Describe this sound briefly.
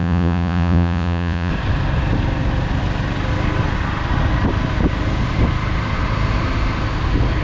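Motorcycle engine running while riding slowly, with steady wind noise on the microphone.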